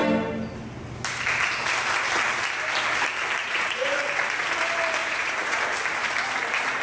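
A cello ensemble's final held chord dies away. About half a second in, the audience starts applauding, steady and dense.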